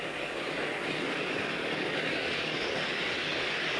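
Airliner's engines running as it moves along the ground, a steady engine noise that swells over about the first second and then holds.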